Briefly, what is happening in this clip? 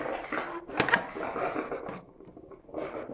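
Homemade rocket stove water heater at work: uneven hissing and gurgling surges as water in its stainless steel coil percolates and flashes to steam, with a few sharp clicks. The water is not flowing fast enough, so the coil is boiling rather than just heating.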